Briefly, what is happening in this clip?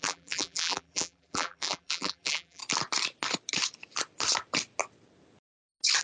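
Tarot cards being shuffled by hand.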